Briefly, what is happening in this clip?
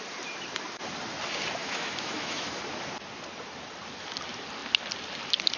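Wood fire crackling softly.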